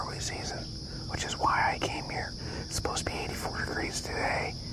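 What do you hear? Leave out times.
A man whispering to the camera in hushed speech with short pauses. Behind it, a steady high-pitched insect chorus.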